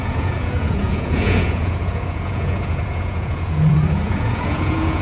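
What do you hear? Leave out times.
Front-loading garbage truck's diesel engine running steadily while its hydraulic forks lift a steel dumpster up over the cab.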